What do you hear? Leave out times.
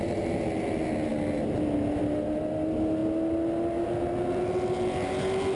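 Race car engine heard from the car's own roof while lapping a short oval.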